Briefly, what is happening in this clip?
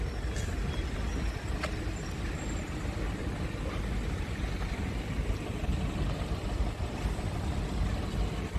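Wind buffeting the microphone.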